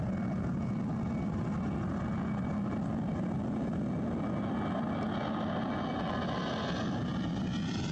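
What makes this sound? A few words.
jet airliner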